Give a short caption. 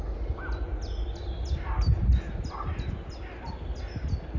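Woodland birdsong: a small bird repeats short, high chirping notes over and over, and a crow caws a few times. A low rumble runs underneath.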